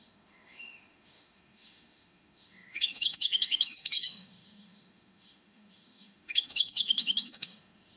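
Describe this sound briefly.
European goldfinch singing.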